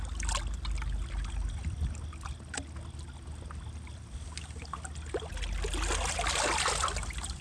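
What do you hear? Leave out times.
Ohio River water washing against shoreline rocks over a low steady rumble.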